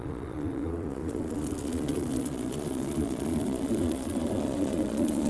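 A jet aircraft passing overhead: a steady drone whose pitch slowly falls as it grows louder. From about a second in, kindling crackles as it catches flame.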